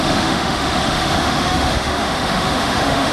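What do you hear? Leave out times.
Kubota DR6130SX six-row combine harvester cutting rice: its diesel engine and threshing machinery run as a steady drone with a steady hum, growing gradually louder as it approaches.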